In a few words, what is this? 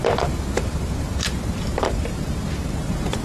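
taps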